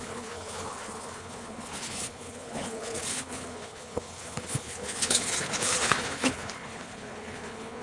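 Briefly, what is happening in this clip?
Honeybees humming steadily around an open hive.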